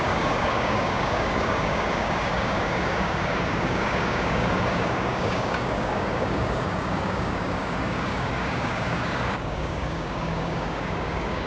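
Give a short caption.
Heavy trucks' diesel engines running and passing, with steady road traffic noise.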